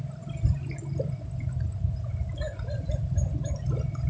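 River water flowing and lapping, with a low steady rumble underneath and small scattered splashes.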